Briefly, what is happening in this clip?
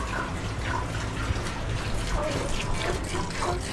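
Streams of milk squirting into a stainless steel pail as a dairy cow is hand-milked, a repeated hissing splash with each squirt.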